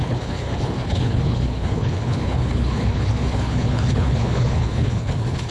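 Wind buffeting the camera's microphone: a steady low rumble with a thin hiss above it, which drops away at the very end.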